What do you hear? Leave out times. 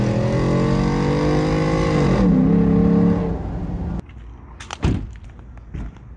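2013 Ford F-150's engine revving hard under full-throttle acceleration, heard from inside the cab.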